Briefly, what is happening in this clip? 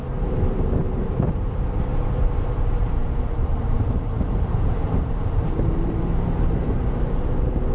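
2005 Pontiac GTO's LS2 V8 running hard at track speed.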